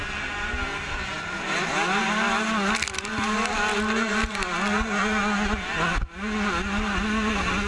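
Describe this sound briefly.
125cc two-stroke motocross bike's engine, revving hard and dropping off again and again as the rider shifts gears and rolls off for turns and jumps, heard loud and close from the rider's helmet.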